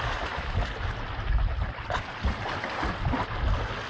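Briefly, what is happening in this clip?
Shallow stream running and rippling over stones, with gusts of wind rumbling on the microphone.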